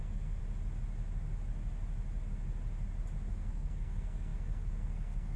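A steady low rumble at an even level, with no distinct events.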